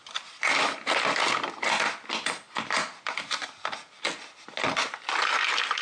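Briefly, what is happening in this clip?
Hand-operated mini food chopper mincing diced carrots.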